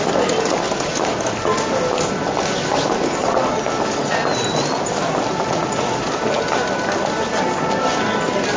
Paris, Rue Montorgueil
Closing time of seafood and fruit shops on Rue Montorgueil. Every business has an end.
Paris, France, 30 December 2010, 18:29